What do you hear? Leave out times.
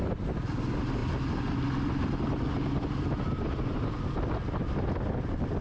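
Motorcycle running on the road with heavy wind and road noise.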